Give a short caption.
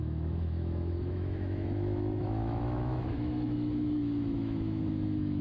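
Dirt bike engine running steadily while riding along at a cruise.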